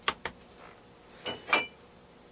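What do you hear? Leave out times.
Clicks and knocks of a metal lathe tailstock with a drill chuck being handled and slid along the lathe bed.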